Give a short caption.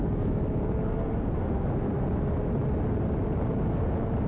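Onboard sound of a 2010 Yamaha FZ1-N's inline-four engine under way, with heavy wind rush on the microphone.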